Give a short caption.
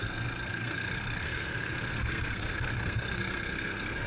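Sodi RX7 rental kart's four-stroke engine running at racing speed, its pitch rising and falling with the throttle through the corners, with a few short knocks.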